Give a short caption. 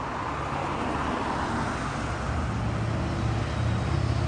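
Steady city road traffic noise.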